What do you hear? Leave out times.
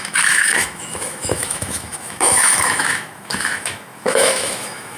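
A plastic cup knocked and pushed about on a hardwood floor by a border collie puppy trying to get food out of it.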